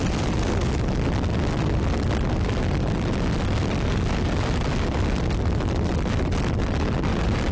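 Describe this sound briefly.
A 29-foot big-block powerboat running flat out over chop, heard as a loud, steady rush of wind buffeting the microphone over the boat's engine and hull noise.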